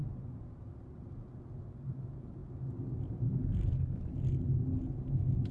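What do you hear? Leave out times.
Volkswagen Vento's 1.2 TSI turbo petrol engine running under way, with tyre and road noise, rising and easing in surges.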